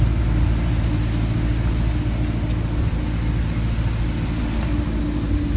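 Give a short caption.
Engine of a moving vehicle running steadily with a low drone, heard from its open back with wind and road noise.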